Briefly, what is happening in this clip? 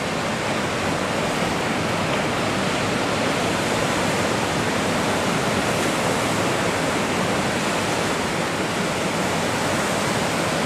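Ocean surf breaking and washing, a steady rush of water.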